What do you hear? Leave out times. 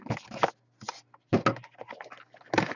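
Trading cards, gold foil packs and plastic card holders being handled: irregular crinkling, scraping and clicking of card stock, foil and plastic, over a faint steady low hum.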